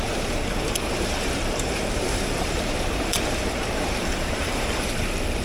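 Steady rushing of fast river water pouring below a dam spillway. A single sharp click comes about three seconds in.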